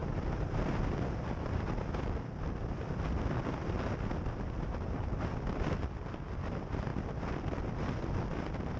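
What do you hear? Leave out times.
Wind buffeting the microphone of a moving motorcycle, a steady low rush with the motorcycle running underneath it.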